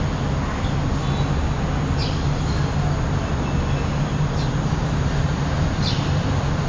santo domingo, dominican republic, my aunts apartment, out of her window
santo domingo, dominican republic. Aunts apartment. ridiculous bird call, this is the sonic environment of many apartment complexes in santo domingo